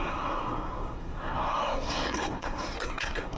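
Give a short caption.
Close-miked eating sounds of a man chewing spicy stew and rice: wet mouth clicks, with noisy breaths through the nose between bites.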